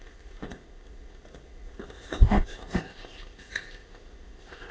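Stainless steel water bottle being handled as electrolyte powder is tipped in and the lid put on: a few light clicks and taps, and one loud knock about halfway through. Near the end a hissing rattle starts as the bottle is shaken to mix the drink.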